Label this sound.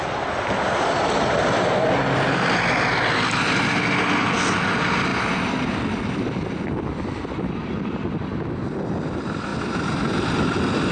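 vehicle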